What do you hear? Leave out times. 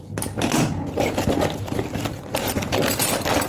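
Handling noises: scattered clicks, clinks and knocks of metal tools and a steel bowl, with cloth rustling.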